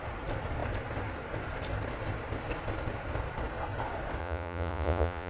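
A metal spoon and fork click against a bowl of instant noodle soup amid chewing. The sharpest click comes about four and a half seconds in. Underneath is a steady hiss and low rumble of heavy rain.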